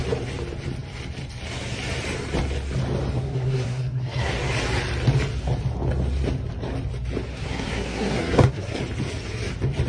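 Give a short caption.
Rubber-gloved hands squeezing and kneading a soapy sponge in thick detergent foam: wet squelching and rubbing of suds, coming in uneven swells.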